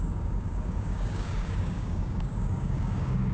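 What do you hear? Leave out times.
Road noise inside a moving car's cabin: a steady low rumble of tyres and engine, with the brief whoosh of oncoming vehicles passing a few times.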